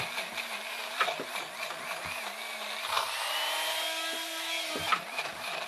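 Magic Bullet blender motor running, grinding dry kibble into a fine powder, its hum wavering as the cup is shaken and tilted, with sharp clicks of kibble pieces striking the cup. About halfway through, the motor's pitch rises and holds higher for a couple of seconds, then drops back.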